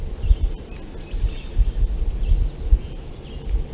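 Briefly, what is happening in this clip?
Wind gusting against the microphone in uneven rumbling buffets, with small birds chirping in short calls throughout.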